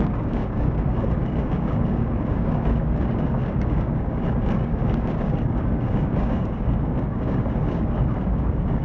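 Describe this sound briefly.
A car driving along a forest road, heard from inside the cabin.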